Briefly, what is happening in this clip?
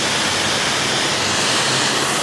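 ANOVI 30S electric high-pressure washer (3 kW motor, 180 bar) spraying through its green 25-degree fan nozzle: a loud, steady hiss of the water jet striking weeds and pavement.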